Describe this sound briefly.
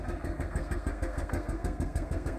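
Old Hofherr (HSCS) tractor's single-cylinder hot-bulb engine running with a fast, even thumping beat while the tractor moves slowly.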